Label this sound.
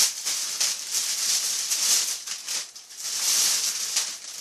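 plastic bag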